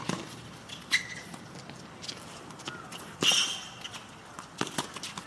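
Tennis rally on a hard court: sharp pops of racquets striking the ball and the ball bouncing, spaced a second or so apart.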